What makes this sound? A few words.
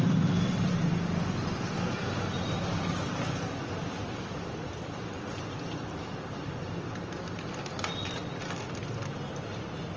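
vehicle horn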